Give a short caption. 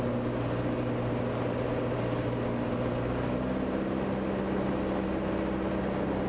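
Piper PA-28-161 Warrior's four-cylinder Lycoming O-320 engine and propeller running steadily, heard from inside the cabin.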